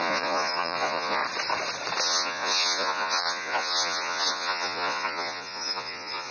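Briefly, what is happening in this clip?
A mule's hooves clip-clopping on gravel as it pulls a small cart, with the harness and cart rattling and jingling.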